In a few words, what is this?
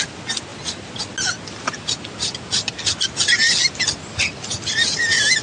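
dog comb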